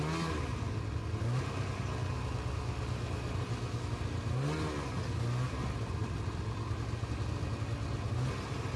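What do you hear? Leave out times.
Snowmobile engine running at a steady pitch and revved up and back down many times, in quick blips.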